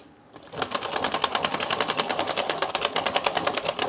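Hand-crank pencil sharpener being cranked: one click at the start, then from about a second in a fast, steady run of clicks from the turning mechanism as it sharpens the pencil.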